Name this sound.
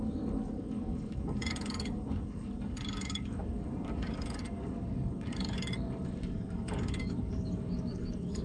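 ratchet wrench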